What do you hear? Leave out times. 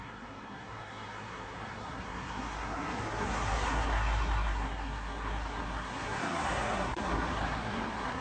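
Road traffic.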